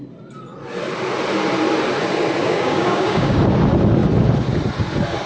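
Rubbing and rustling of clothing or a bag against a handheld phone's microphone as it is carried, a loud rushing noise that starts about half a second in, with a heavy low rumble in the last two seconds.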